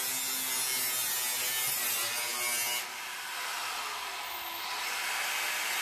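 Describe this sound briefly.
Angle grinder cutting through a school bus's sheet-steel side panel.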